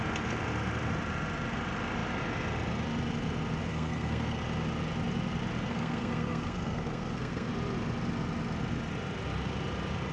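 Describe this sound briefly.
Small engine running steadily at an even speed, a constant hum with a higher whine above it.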